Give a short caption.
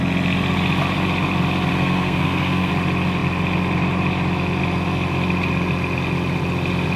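Bobcat 418 mini excavator's diesel engine running.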